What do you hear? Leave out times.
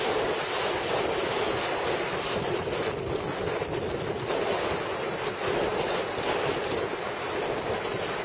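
Steady rush of wind buffeting the microphone on a moving motorcycle, with the motorcycle's running and road noise mixed underneath.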